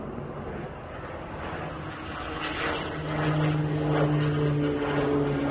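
Propeller engines of water-scooping firefighting planes droning as they skim the lake, against a rough noise. From about halfway through, one engine note grows louder and its pitch falls slightly as a plane passes.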